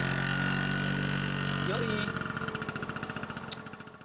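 Motor scooter engine pulling away. A steady engine note holds for about two seconds, then changes into a pulsing putter that fades out.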